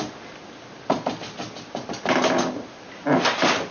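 Marker pen drawing a dashed line on paper pinned to a corkboard: clusters of quick short strokes, three bursts about a second apart.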